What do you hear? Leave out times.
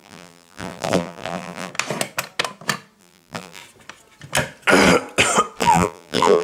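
A person coughing over and over, in many short harsh coughs that come in irregular runs with brief pauses between them.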